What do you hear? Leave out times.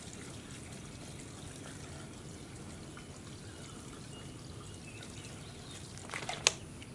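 Liquid trickling from an upturned plastic bottle into a brush cutter's plastic fuel tank, faint and steady.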